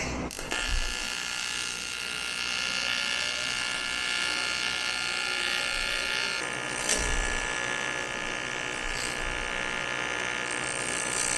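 AC TIG welding arc on cast aluminum from a Rockmount Neptune TIG welder set to about 150 amps at 60 Hz AC frequency: a steady electric buzz with many stacked tones. It starts about half a second in after a brief burst.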